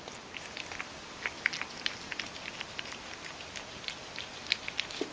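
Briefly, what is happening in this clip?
Ragdoll cat eating crushed dry kibble softened with hot water.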